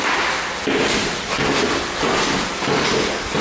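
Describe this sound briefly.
Footsteps on a bare hardwood floor in an empty room: about eight steps at an even walking pace, each fading with a short echo.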